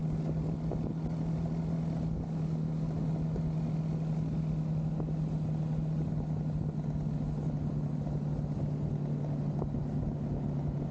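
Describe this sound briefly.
Motorcycle engine running while riding.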